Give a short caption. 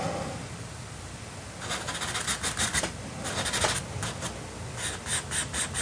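Compressed charcoal stick scratching faintly on drawing paper in several short runs of quick strokes, hatching hair, with brief pauses between runs.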